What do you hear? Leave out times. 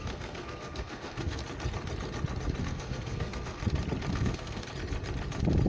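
Sailing yacht's inboard engine running steadily at low revs while motoring, a rapid even chugging.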